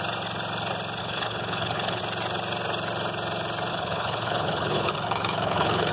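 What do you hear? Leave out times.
Scroll saw running, its fine blade cutting small interior openings in 3/4-inch pine.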